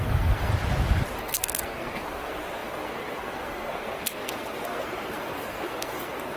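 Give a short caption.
A river flowing with a steady rush, and small clicks of a paring knife working an onion.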